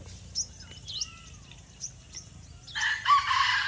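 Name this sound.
birds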